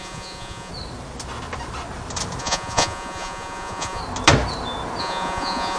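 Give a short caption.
Scattered clicks and knocks of a car's interior trim panel being worked loose and bent aside.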